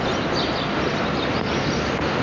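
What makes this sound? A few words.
traffic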